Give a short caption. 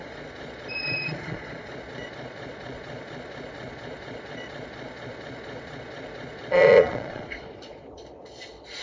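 Radio-controlled construction models running.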